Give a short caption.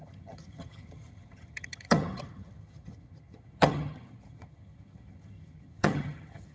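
Plastic retaining clips of a BMW Mini door card popping out of the door as the panel is pried away with a trim tool.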